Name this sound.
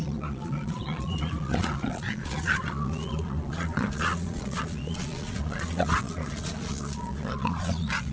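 dog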